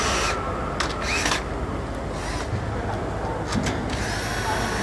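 Steady factory background noise with a few short clicks and knocks from a tool working the bolts on a small engine's flywheel housing.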